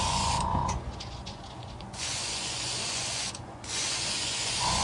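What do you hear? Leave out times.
Airbrush spraying paint onto a fishing lure in many short hissing passes, broken by brief pauses.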